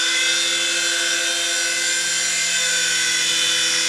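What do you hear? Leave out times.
Jamara EC135 DRF toy RC helicopter in flight, its small electric motors and rotors giving a steady whine whose pitch wavers a little with the throttle.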